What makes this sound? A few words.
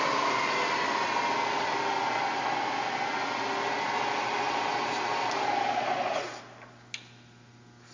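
milling machine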